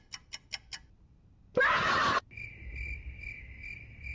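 A quick run of about seven sharp clicks, then a brief loud rush of noise, then crickets chirping in a steady, evenly pulsing trill for the last two seconds.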